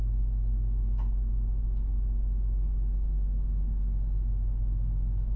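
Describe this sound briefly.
Route bus running steadily along the road, heard from inside the cabin: a low, even engine and road drone.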